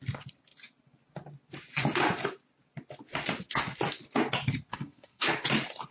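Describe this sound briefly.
Hands opening an Upper Deck The Cup hockey card box: irregular rustling and crinkling of the packaging, with clicks and knocks as the box is handled on a glass counter.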